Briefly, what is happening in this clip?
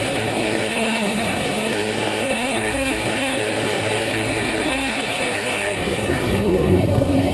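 Rotax 125cc two-stroke single-cylinder kart engine running hard through a lap, its pitch rising on acceleration and falling into corners.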